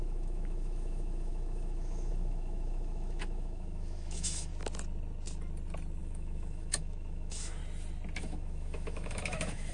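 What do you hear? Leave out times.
Car engine running steadily, heard from inside the cabin as the car moves slowly.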